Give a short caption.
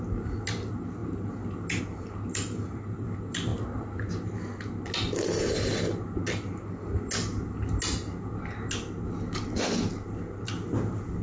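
A person eating with his fingers from a plate: irregular short, sharp clicks and smacks of chewing and of fingers picking at the plate.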